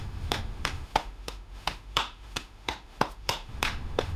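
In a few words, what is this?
slap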